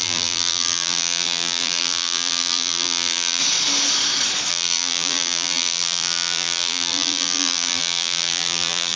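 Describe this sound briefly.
Wood lathe turning a wooden axe handle while a hand chisel cuts into it, giving a steady hiss of shavings peeling off.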